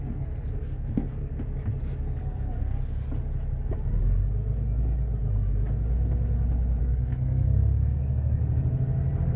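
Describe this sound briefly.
VDL DB300 double-deck bus with a Cummins ISBe 6.7-litre six-cylinder diesel and Voith DIWA automatic gearbox, running with a heavy low rumble. Engine and driveline whines fall and rise again as the speed changes, with a few light rattles.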